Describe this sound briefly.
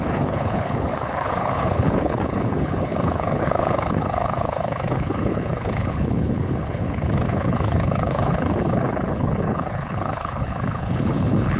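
Rescue helicopter's rotor and turbine noise, a steady loud drone.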